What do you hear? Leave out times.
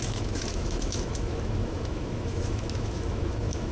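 Plastic courier mailer pouch crinkling in the hands as it is handled.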